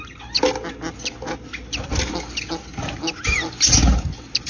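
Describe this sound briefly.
Budgerigars in a wooden nest box: short chirps and squeaks scattered throughout, with clicks and rustling of the wood-shavings bedding as the hen shifts on the nest, and a couple of low bumps.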